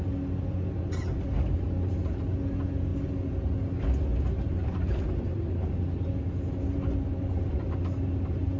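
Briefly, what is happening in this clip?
Hydraulic excavator's diesel engine running steadily while the boom and bucket dig, heard from inside the operator's cab, with a few faint knocks.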